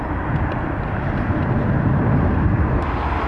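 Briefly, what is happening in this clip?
Distant jet engine rumble of an Airbus A380 on its takeoff run, steady and low, mixed with wind noise on the microphone.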